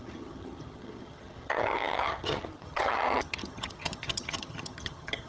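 A utensil mashing avocados in a plastic container: two loud scraping strokes about two and three seconds in, then a run of quick clicks and taps against the container.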